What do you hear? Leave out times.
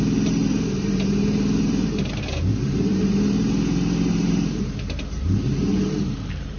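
A vehicle engine revved up and down over and over.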